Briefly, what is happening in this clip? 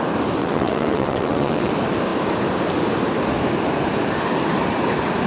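Steady rush of a river running over a stony bed, an even noise without a break.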